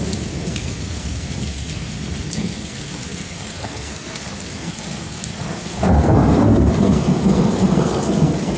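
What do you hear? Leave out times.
Steady rain hiss with rolling thunder.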